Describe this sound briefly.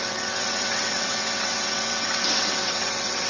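Plastic corrugated pipe production line running: a steady machine hum of motors and cooling fans, with several held tones.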